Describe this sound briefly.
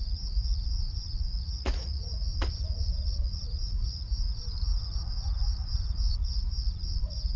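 Night-time outdoor ambience of crickets chirping steadily over a low, constant rumble like a running vehicle or traffic, with a few sharp clicks.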